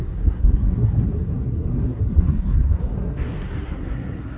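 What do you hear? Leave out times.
Wind blasting the microphone over a low rumble of longboard wheels rolling fast on asphalt.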